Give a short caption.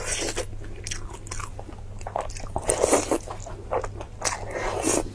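Close-miked mouth sounds of a person eating soft food: chewing and biting.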